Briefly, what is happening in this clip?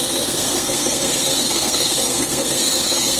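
Small metalworking lathe running, turning a brass rod.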